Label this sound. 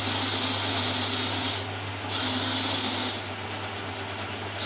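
lathe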